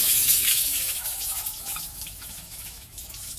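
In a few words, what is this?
hand pump water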